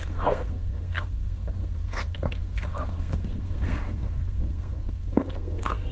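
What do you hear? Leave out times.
Close-miked mouth sounds of chewing soft cream cake, heard as a dense string of short clicks, over a steady low hum.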